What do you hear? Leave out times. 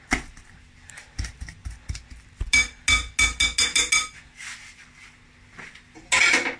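Coconut dough being mixed in a glass mixing bowl: scattered knocks and scrapes against the glass.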